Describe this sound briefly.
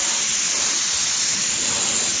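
Compressed-air paint spray gun hissing steadily as it sprays paint onto hanging metal lures.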